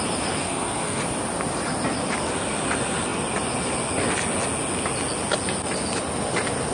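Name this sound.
insect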